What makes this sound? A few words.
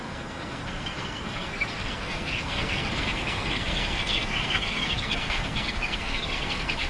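shorebird flock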